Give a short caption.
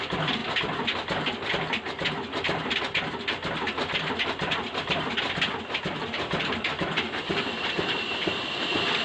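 Old 20 hp stationary engine with a heavy flywheel running steadily under load, a loud rhythmic beat with mechanical clatter.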